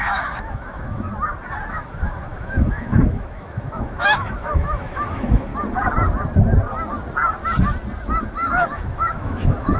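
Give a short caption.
A flock of snow geese calling overhead.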